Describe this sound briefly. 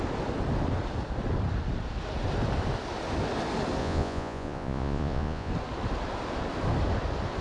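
Wind buffeting the microphone, with sea surf washing behind it; the rumble rises and falls unevenly.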